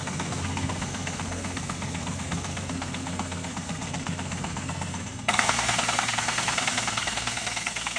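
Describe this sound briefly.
Tractor running a Kadıoğlu Vibrope rope-type tree shaker: a fast, steady mechanical knocking over the engine hum as the strap shakes a walnut tree to drop its nuts.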